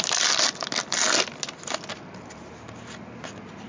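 A foil trading-card pack wrapper being torn open by hand: a long loud rip in the first half second or so, a second shorter rip about a second in, then quieter handling with a few faint clicks.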